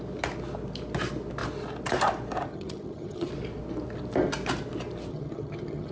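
Fork and knife clicking and scraping against an aluminium foil food tray while food is cut, a scattering of short, irregular clicks over a faint steady room hum.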